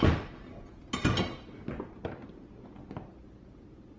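A hard-shell suitcase being lifted and set down onto a bathroom scale: a thump just after the start, a louder clattering knock about a second in, then a few light clicks as it settles.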